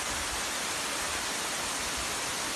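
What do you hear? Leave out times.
Bridal Veil Falls, a tall cascading waterfall, rushing down a rock face and splashing onto boulders: a steady, loud roar of falling water.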